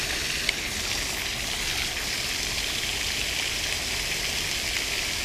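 Steady splashing hiss of a pond's spray fountain, with a single faint click about half a second in.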